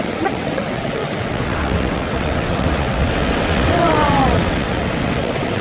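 Heavy surf breaking over a rock shelf and washing against a seawall: a steady rushing wash of water, swelling slightly about four seconds in. Over it comes a brief exclamation from a person, falling in pitch.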